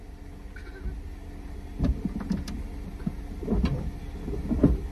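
A steady low rumble inside a parked car. From about two seconds in come several dull thumps and short, faint bits of voice.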